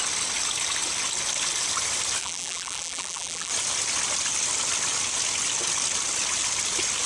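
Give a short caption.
Water trickling and splashing steadily down the small rock waterfalls of a backyard koi pond.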